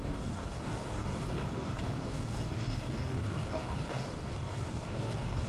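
Steady roar of open gas burners, with beef and egg sizzling on hot cast-iron plates.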